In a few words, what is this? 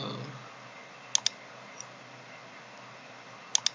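computer mouse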